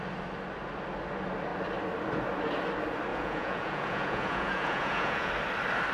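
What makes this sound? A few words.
traffic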